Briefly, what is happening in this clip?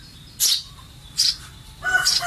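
Eurasian tree sparrow fledglings begging while being hand-fed: sharp, high chirps repeated in quick clusters, with short lower whistle-like notes between them.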